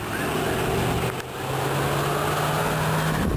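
A steady low engine hum, as from a car on the street, under rushing wind noise; near the end the hum gives way to heavier wind buffeting the microphone as the storm's gusts arrive.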